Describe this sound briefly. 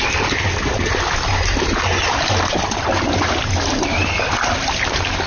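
Feet splashing and sloshing through shallow water and trampling water hyacinth, with many small splashes and rustles.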